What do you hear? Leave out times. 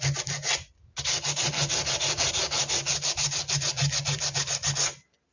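Sandpaper rubbed by hand over dried, bead-studded cement in quick back-and-forth strokes.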